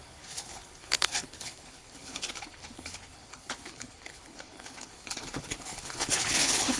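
Kittens' claws scrabbling and scratching on a plastic tabletop, with scattered taps and knocks, and a louder scraping rush about six seconds in as they scramble down.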